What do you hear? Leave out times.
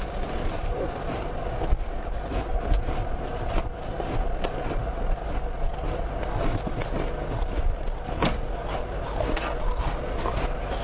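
Freezer frost and hard ice being bitten and crunched in the mouth, close up: a dense, unbroken run of crisp crackling crunches over a steady low hum.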